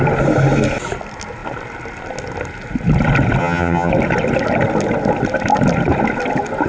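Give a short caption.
Scuba regulator breathing underwater.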